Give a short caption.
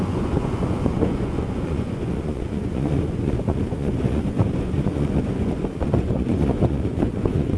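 Wind rumbling and buffeting on an action camera's microphone while riding a Honda Dio scooter in traffic, with road noise underneath.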